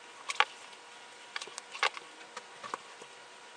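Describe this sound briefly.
Scattered light clicks and taps, irregular and about a dozen in all, from hands working folded fabric quilt binding with scissors and a household iron on a pressing board. A faint steady hum runs underneath.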